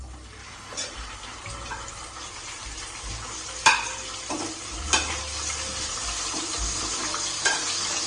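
Chilli-marinated chicken pieces being spooned into hot oil in a frying pan, sizzling steadily and growing louder as more pieces go in. A few sharp clinks of the spoon against the pan or plate, the loudest about four seconds in.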